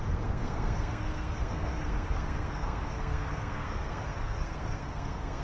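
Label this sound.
siren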